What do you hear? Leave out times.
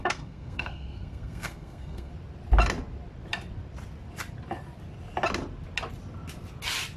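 Scattered light clicks and knocks at an irregular pace.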